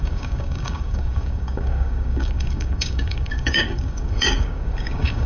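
Cutlery and dishes clinking at a dinner table as food is served, a few sharp clinks standing out about three and a half and four and a half seconds in, over a low steady hum that starts just after the opening silence.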